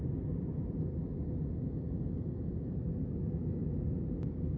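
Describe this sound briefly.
Steady low rumble of jet engines and rushing air inside the cabin of an Airbus A320-family airliner in flight.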